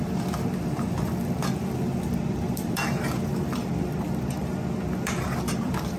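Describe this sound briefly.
Metal spoon stirring, scraping and clicking now and then against a steel frying pan of simmering onion and tomato masala, over a steady low rumble from the gas range.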